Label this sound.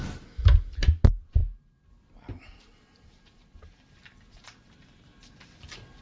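microphone handling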